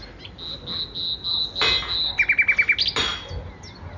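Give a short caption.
A songbird singing: phrase after phrase of fast trills of rapidly repeated high notes, each at a different pitch.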